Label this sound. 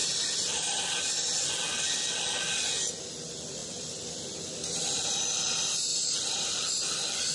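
hammer and anvil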